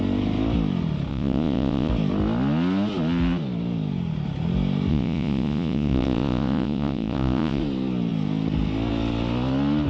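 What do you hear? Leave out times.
Single-cylinder four-stroke engine of a 2009 Yamaha YZ250F dirt bike, with an FMF Megabomb header and Powercore 4 titanium silencer and the spark arrestor removed, revving up and dropping back again and again as it is ridden hard through the gears.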